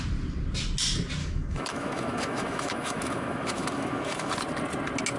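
A cardboard box being opened by hand: scratching, rustling and many small clicks as the flaps and packing are worked open, with a sharp click about a second in.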